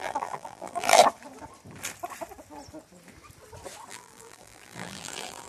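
Chickens clucking quietly as they crowd in to feed on scattered corn, with one short, loud, scratchy burst about a second in and faint calls after it.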